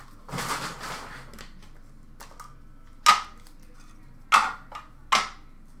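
Hands handling a card box and hard clear plastic cases: a short rustle of packaging about half a second in, then three sharp plastic clicks as the cases are handled and set down.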